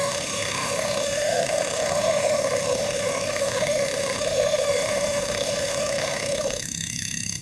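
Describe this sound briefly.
Rail-end preheating burner for thermit welding, blowing a steady loud hiss with a low hum underneath.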